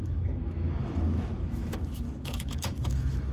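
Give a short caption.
Optical drive tray of a Dell OptiPlex 780 SFF being ejected.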